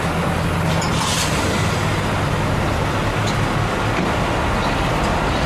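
Vehicle engines running with road traffic noise: a steady low hum under an even background rush, with a couple of brief knocks about a second in and about four seconds in.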